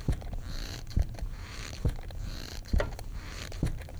Sound effects > Human sounds and actions
Squeaky boots walking
Created by recording actual doc martins being manipulated (i.e. stomped or placed at varying intensity and also in different ways). Stomping on carpet as well as cardboard. Captured on SM58.
boots, foley, squeak, walking